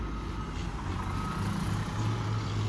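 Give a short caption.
Heavy diesel engines of a wheel loader and a dump truck running, with a backup alarm beeping over and over at a steady pace.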